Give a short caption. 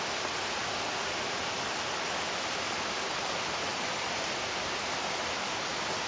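Small waterfall pouring down a rock face into a pool: a steady, even rush of falling and splashing water.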